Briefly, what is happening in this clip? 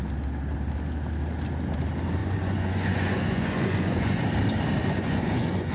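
Land Rover Defender 110 heard from inside its cab while driving on a dirt road.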